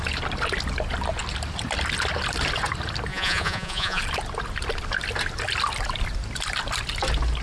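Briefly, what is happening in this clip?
Water sloshing and splashing in a metal basin as hands scrub and rub a raw pig stomach.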